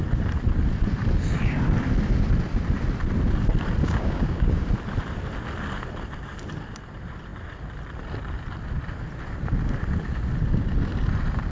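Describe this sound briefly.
Wind buffeting the microphone of a camera carried by a skier in motion, a heavy steady rumble, with the hiss and scrape of skis on packed snow.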